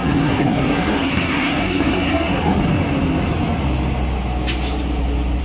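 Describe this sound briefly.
Diesel engine of a loaded tandem-axle cargo truck working hard as it pulls up the steel loading ramp onto a ferry.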